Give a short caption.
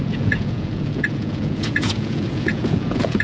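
Heavy rain drumming on a moving Tesla Model X's roof and windshield, heard from inside the cabin with a low wet-road rumble.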